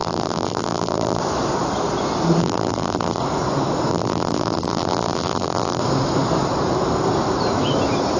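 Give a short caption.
Steady low rumble of distant airport noise, with a steady high insect drone over it and a few faint bird chirps.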